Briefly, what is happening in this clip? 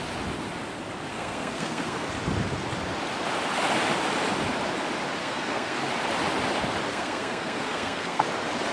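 Storm wind and rough, wind-driven waves washing against a sea wall, with wind buffeting the microphone. The noise swells and eases in surges.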